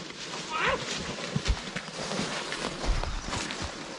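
Footsteps crunching and rustling through dry grass, twigs and dead leaves, a steady run of crackling steps. A brief voice-like call sounds about a second in.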